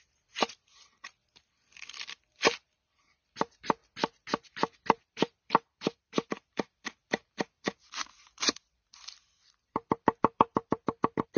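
A chef's knife chopping on a wooden cutting board: a few scattered cuts, then a red onion sliced with even strokes about three a second. About nine and a half seconds in it switches to garlic, chopped faster at about six strokes a second, and stops about a second before the end.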